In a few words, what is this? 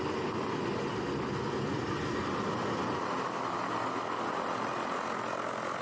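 aircraft engine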